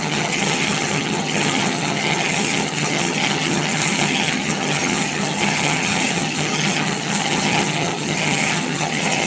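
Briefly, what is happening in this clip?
Small engine of a portable concrete mixer running steadily as the drum turns.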